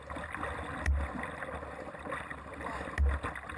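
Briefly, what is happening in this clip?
Double-bladed kayak paddle strokes splashing through pool water, heard close up from the kayak's bow, with sharp knocks and splashes now and then.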